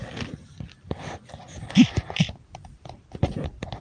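Rustling and knocks of a handheld camera being moved about and of clothing, with two brief pitched sounds about two seconds in.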